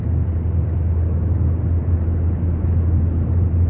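Steady drone of a Fiat Linea driving on a wet highway, heard inside the cabin: a constant low engine and road hum with tyre noise from the wet asphalt.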